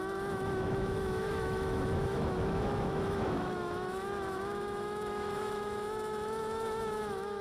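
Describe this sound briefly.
FPV quadcopter's electric motors and propellers whining steadily, several close pitches that drift slightly with throttle.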